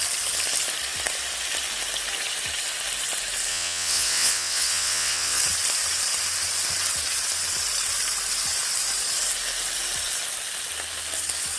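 Beef cubes sizzling in hot oil and butter in a wok as more pieces are laid in one by one with tongs: a steady frying hiss with occasional light clicks.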